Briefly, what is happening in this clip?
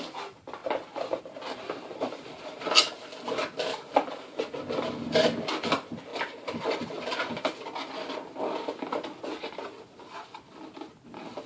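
Cardboard Loot Crate box being bent and folded by hand: irregular rubbing, scraping and creasing of cardboard, with scattered small knocks and clicks as the flaps are worked.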